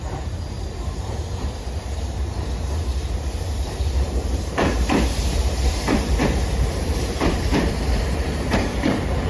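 Hiroden 3900-series 'Green Liner' articulated tram approaching and passing close by with a low rumble. From about halfway through, its wheels clack over the track in quick pairs.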